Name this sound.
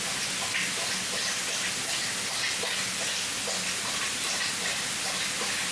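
pet drinking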